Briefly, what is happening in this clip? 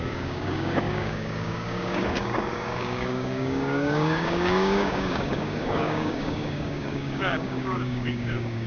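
2005 Suzuki GSX-R1000's inline-four engine through a full Yoshimura exhaust.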